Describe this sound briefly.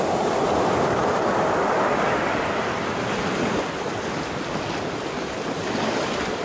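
Ocean surf.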